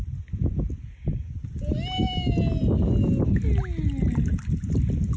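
Water sloshing and splashing as a landing net scoops blue crabs up out of the water. From about one and a half seconds in, a high-pitched voice calls out in a long gliding tone, followed by a few shorter falling calls.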